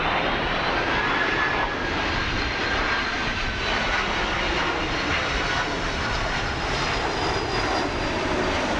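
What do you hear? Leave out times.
Twin-engine jet airliner passing close by: a loud engine rush with a fan whine that drifts slightly downward in pitch.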